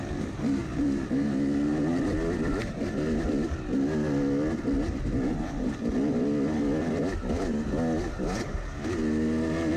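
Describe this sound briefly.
Yamaha 250 two-stroke dirt bike engine heard from on the bike, revving up and down again and again as the rider works the throttle and gears on a trail.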